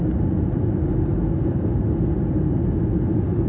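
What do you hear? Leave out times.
Cabin noise of a jet airliner in flight: engines and rushing air making a steady, even, low rush that does not change.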